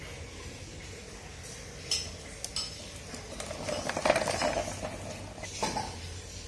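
Hard plastic knocks and clatter from a plastic toy dump truck being handled on a tiled floor: a few single clicks, with a denser rattling burst about three and a half seconds in.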